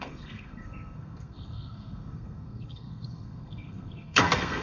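Small birds chirping over a steady low outdoor rumble. About four seconds in, a sudden loud noise, the loudest sound here, fades away over about half a second.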